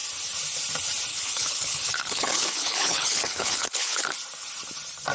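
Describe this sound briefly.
A steady hiss.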